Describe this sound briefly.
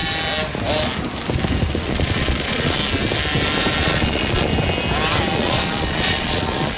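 Junior 50cc two-stroke motocross bikes racing on a dirt track, their small engines revving up and down as the riders accelerate.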